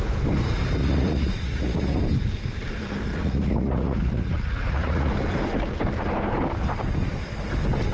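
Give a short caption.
Wind buffeting the microphone of a handlebar-mounted camera on a mountain bike descending a loose dirt trail, mixed with the bike rattling and knocking over bumps.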